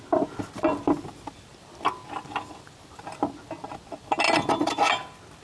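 Light metal clicks and knocks of a bolt and washers being fitted through a metal backhoe seat bracket. The clicks are scattered and irregular, with a quick cluster about four seconds in.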